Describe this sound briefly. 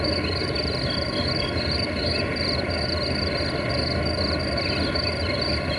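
Crickets chirping in an even, rapid pulse over a faint, steady low rumble and drone, the sound of the distant diesel freight locomotives climbing a grade.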